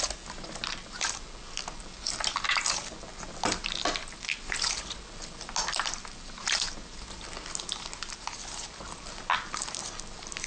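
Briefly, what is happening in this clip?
Slime being squeezed and pulled apart by hand: faint, irregular wet, sticky clicks and crackles, with a few louder pops.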